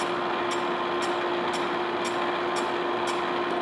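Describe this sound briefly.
Horizontal boring mill running a fly cutter, with a steady gear and motor hum.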